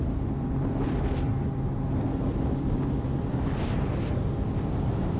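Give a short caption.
Yamaha VX Deluxe WaveRunner running steadily at cruising speed, its engine a constant drone under heavy wind buffeting on the mounted camera's microphone and the rush of water. Short hissing swells of spray come several times.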